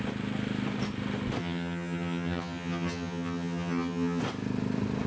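Diesel locomotive engine running at a steady pitch as the train rolls along, with sharp irregular clicks from the wheels on the rails.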